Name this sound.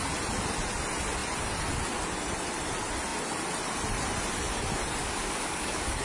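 floodwater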